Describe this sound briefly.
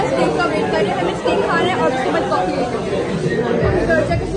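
Indistinct chatter: several voices talking over one another at a steady level.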